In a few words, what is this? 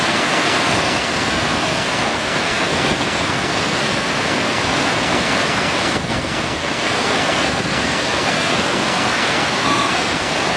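waterfall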